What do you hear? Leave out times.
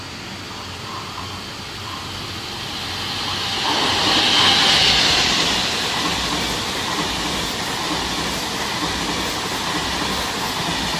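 ÖBB Railjet passenger train, hauled by a Taurus electric locomotive, running past along the platform with its wheels rolling and clacking over the rails.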